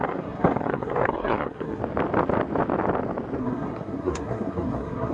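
Wind buffeting the microphone and the rolling noise of a velomobile on a rough, patched lane, with frequent short knocks and rattles from the bumps.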